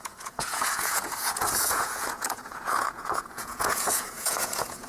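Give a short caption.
Paper rustling and scraping as the pages of a hardcover picture book are handled and turned, with irregular clicks and crackles.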